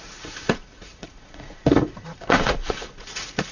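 Scattered knocks, thuds and rustling of things being handled and shifted about, with the loudest cluster about one and a half to two and a half seconds in.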